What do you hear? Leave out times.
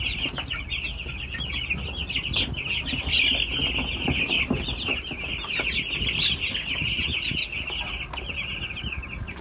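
A flock of eleven-day-old broiler chicks peeping without pause, a dense chorus of high chirps.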